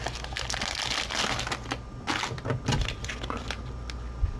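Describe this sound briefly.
Plastic card sleeves crinkling and hard plastic card holders clicking as a stack of trading cards is handled and sorted.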